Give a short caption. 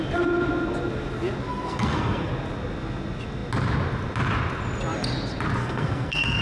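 A basketball bouncing on a hardwood gym floor a handful of times, each bounce a sharp knock that rings in the hall, over a background of voices.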